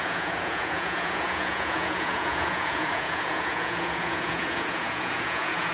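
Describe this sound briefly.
Lionel O-gauge Santa Fe ALCO FA diesel train running on three-rail track, a steady whir of its electric motor and rumble of wheels over the rails. It swells slightly as the train comes near.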